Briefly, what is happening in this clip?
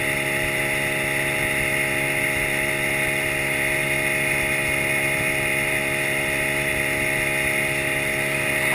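Yamaha 40 hp outboard motor running steadily at speed, the boat underway.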